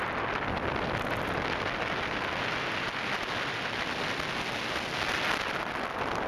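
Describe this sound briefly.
2004 Porsche Boxster S driven hard through an autocross course: its flat-six engine and tyres under a loud, steady rush of wind on the microphone.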